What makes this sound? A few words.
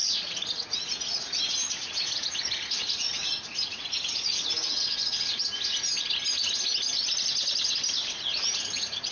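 goldfinch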